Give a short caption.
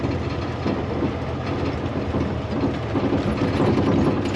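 Inside a tractor-trailer cab driving slowly over a rough, rutted gravel road. The diesel engine runs steadily under constant rattling and knocking from the cab and trailer jolting over the bumps.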